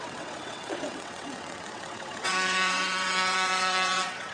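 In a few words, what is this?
vehicle horn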